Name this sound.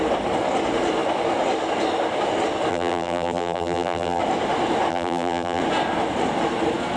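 train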